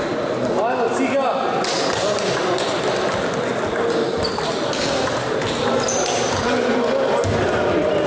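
Table tennis balls clicking off bats and tables at several tables at once, short sharp clicks at irregular intervals over a steady babble of voices.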